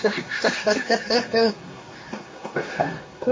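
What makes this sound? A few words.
laughter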